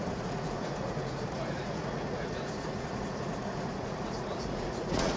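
Steady engine and road noise heard inside a Volvo B10BLE single-deck bus under way, with a faint low hum. A short, loud burst of noise comes about four and a half seconds in.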